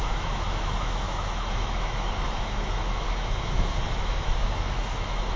Liberty Rd, Houston, TX, USA - Underpass ping pong
Sounds of vehicles driving ove expansion joins on overpass above. Distant train noises can be heard from huge railyard.
Texas, United States, 20 September